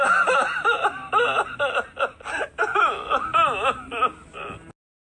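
A voice crying in broken, sobbing wails, the pitch wavering up and down. It cuts off suddenly near the end.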